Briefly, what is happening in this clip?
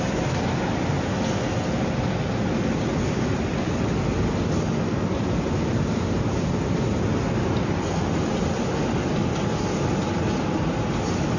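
Automatic spray-painting machine for wooden doors running: a loud, steady rush of machinery and air that holds the same level throughout.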